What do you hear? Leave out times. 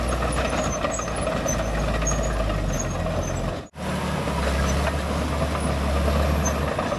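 John Deere 450G crawler dozer's diesel engine running as the machine drives across gravel on its freshly rebuilt transmission. A high whine rises and falls several times over the engine.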